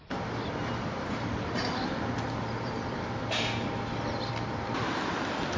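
Outdoor ambience beside a railway station: a steady wash of traffic and rail noise with a low hum that fades out about four and a half seconds in, and one sharp click about three seconds in.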